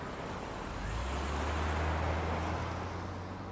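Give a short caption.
A taxi driving past and away.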